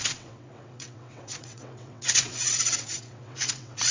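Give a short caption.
LEGO Mindstorms Rubik's cube-solving robot at work.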